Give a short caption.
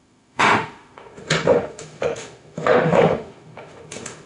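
Clatter of Garen gate-opener motor parts being handled and set on a workbench: a run of sharp knocks of metal and plastic against the aluminium gearbox base and the table.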